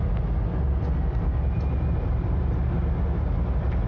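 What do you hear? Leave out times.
Mahindra Bolero's cabin at highway cruising speed of about 100 km/h: a steady low drone of engine and road noise that holds even throughout.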